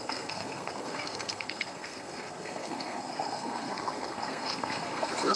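Water poured from plastic bottles onto dry ice in a cardboard canister, trickling and fizzing as the dry ice sublimates into fog. A brief, louder crackle comes near the end.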